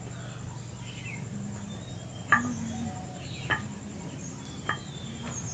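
Four light, sharp clicks and knocks about a second apart, from dough being rolled out with a rolling pin and a plastic gujiya mould being handled. Faint high chirps and a thin steady high tone sit in the background.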